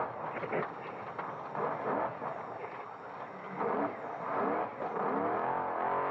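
An off-road race vehicle's engine driven hard on a dirt track. Its revs rise and fall several times, then settle into a steady high-pitched run near the end.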